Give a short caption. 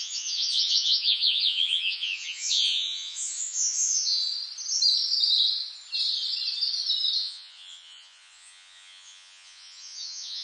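Birds singing: a busy chorus of fast trills and chirps.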